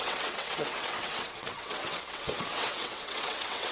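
Inflated latex modelling balloons rubbing against each other and against the hands as their bubbles are pulled and arranged, a steady rustling with a few brief squeaks.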